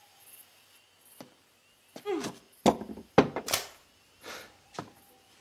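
Heavy wooden door creaking briefly and then thudding shut in two loud thunks about half a second apart. A few lighter knocks follow, like footsteps on a wooden floor.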